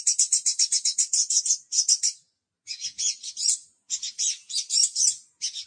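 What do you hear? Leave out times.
Javan bush lark (branjangan) singing.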